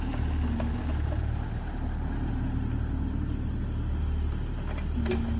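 Kubota mini excavator's diesel engine running steadily as the machine tracks through grass and swings its boom, with a held whine that comes and goes and occasional clanks and clicks from the tracks and arm.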